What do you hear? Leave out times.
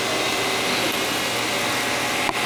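Pneumatic press letting out two long blasts of compressed-air hiss as it cycles to press axles into the cradle.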